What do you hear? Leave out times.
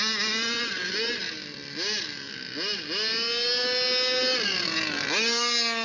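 40 cc two-stroke petrol engine of a radio-controlled speedboat running at high revs, a high buzzing whine whose pitch dips sharply and climbs back again many times.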